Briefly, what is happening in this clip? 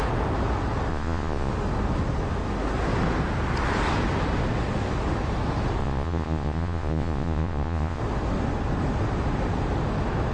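Steady low rumble of a Jeep driving on a wet road, its engine and tyres running.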